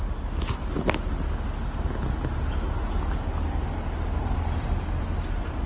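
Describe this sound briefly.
Steady, high-pitched chorus of forest insects buzzing without a break, with a low rumble and a few faint clicks underneath.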